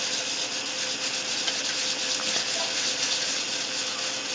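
An 8000-grit polishing cloth rubbed back and forth over the painted plastic body of a model car, giving a soft, steady scratchy hiss.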